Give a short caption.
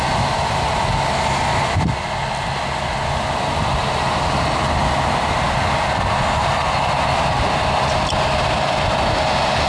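New Holland combine harvester and John Deere tractor running side by side while the combine's unloading auger pours grain into a trailer: a steady droning hum of machinery over a low rumble.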